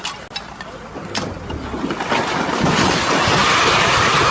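Stone barn collapsing under an excavator: a few sharp cracks and knocks in the first second and a half, then a rushing rumble of falling masonry that grows louder and stays loud.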